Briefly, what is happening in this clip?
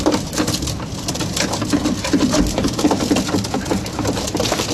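Birmingham Roller pigeons cooing again and again, over a steady clatter of beaks pecking grain from a wooden feed tray.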